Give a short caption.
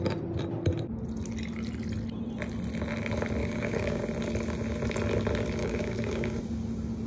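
A few light clinks of a metal spoon against a ceramic bowl.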